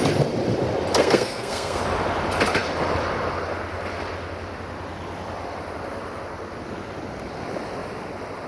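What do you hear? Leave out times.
Diesel locomotive horn sounding two long multi-tone blasts.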